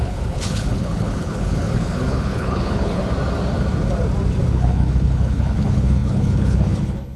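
A motor running with a steady low hum, under people talking in the background. The sound fades out just before the end.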